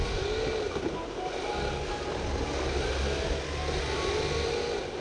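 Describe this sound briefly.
Onboard sound of an RC drift car sliding and rolling across a tiled hall floor: a steady low rumble and hiss from its wheels and drivetrain, with a few short rising-and-falling tones.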